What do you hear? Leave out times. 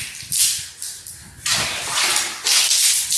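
Water splashed by hand from a bucket onto a bare concrete subfloor in repeated irregular swishes, dampening it before tile mortar is spread.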